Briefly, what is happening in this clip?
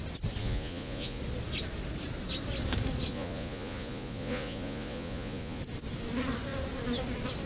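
A fly buzzing around the microphone, a wavering hum that comes and goes. Over it, a small bird gives short, sharp, high chirps.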